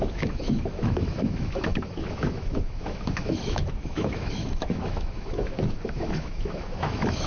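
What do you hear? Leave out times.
Harbour water lapping and slapping against a moored small boat and the concrete quay, with frequent small knocks from the boat, over a low steady rumble of wind.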